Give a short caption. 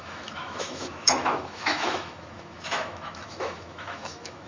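Table eating sounds: metal chopsticks and spoons clicking and scraping against earthenware ttukbaegi bowls of bone soup, as a scatter of short, faint clicks and brief noises.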